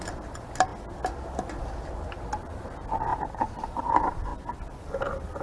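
Screwdriver prying the lid off a small metal paint tin: a series of light metal clicks and scrapes, busiest about two and a half to three and a half seconds in.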